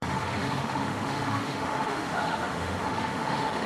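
Canal boat's engine running steadily as the boat motors past, with a low hum and an even pulsing note. Birds chirp briefly over it.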